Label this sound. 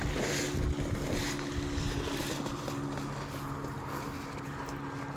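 engine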